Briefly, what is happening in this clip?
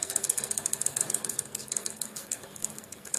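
Gerbil drinking from the metal spout of a cage water bottle: rapid, fine clicking in quick runs as its tongue and teeth work the spout.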